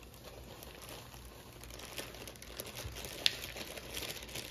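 Plastic bag of brownie mix crinkling and rustling as it is tipped and shaken out into a mixing bowl, with one sharp tap about three and a half seconds in.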